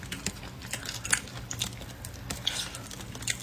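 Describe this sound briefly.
Close-miked chewing and biting of dry, chewy rabbit meat, with many short irregular mouth clicks and crackles as the meat is torn apart by hand and eaten.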